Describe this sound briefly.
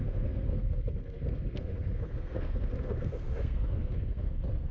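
Wind buffeting the microphone of a moving action camera: a loud, steady low rumble and rush, with scattered small clicks and rattles.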